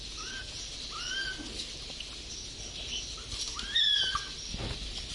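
Very young kittens mewing: a few short, high mews that rise and fall in pitch, the loudest a little past the middle.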